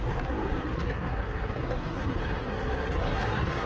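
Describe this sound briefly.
Kaabo Mantis electric scooter riding at speed: wind buffets the handlebar-mounted microphone over the rumble of the tyres on the pavement, with a faint whine that comes and goes.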